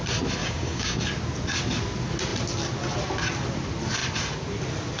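Kitchen knife slicing small tomatoes on a plastic cutting board: light, irregular taps of the blade on the board, about one or two a second.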